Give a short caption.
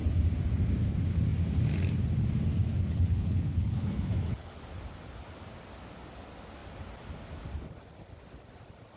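Rushing water of the Kawarau River rapids, a steady roar, with wind on the microphone.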